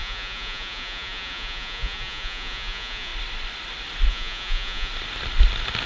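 Artificial downpour of about 300 mm an hour in a large indoor rainfall test facility: a steady hiss of very heavy rain on wet ground. From about five and a half seconds in it grows louder, with drops striking a clear plastic umbrella over the camera, and there are two low thumps a little before that.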